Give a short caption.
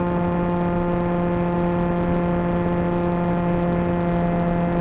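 Brushless motor and pusher propeller of a Wing Wing Z84 flying wing (Turnigy 2826-2200kv) in flight, a steady droning whine.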